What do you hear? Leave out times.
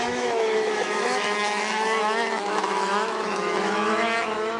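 A pack of racing snowmobiles with two-stroke engines running hard at high revs, several engine notes overlapping and rising and falling in pitch as the sleds throttle through the corners and onto the straight.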